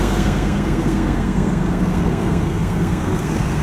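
Steady engine and tyre noise of a vehicle driving, heard from inside the cabin, a low even hum.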